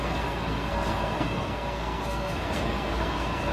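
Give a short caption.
Helsinki Metro M100 train running at steady speed, heard from inside the passenger car: a continuous low rumble of wheels on rail with a steady whine and a few faint clicks.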